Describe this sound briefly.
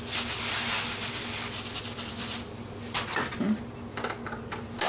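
Knocks and rustling as raw meat is loaded into the metal hopper tray of an electric meat grinder.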